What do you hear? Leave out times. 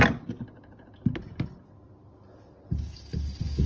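Food sizzling in a hot frying pan.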